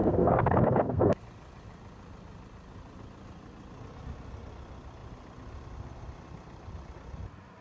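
Wind buffeting the microphone of a moving vehicle, loud for about a second and a half, then cut off abruptly. A much quieter, steady low rumble of the vehicle running at low speed follows.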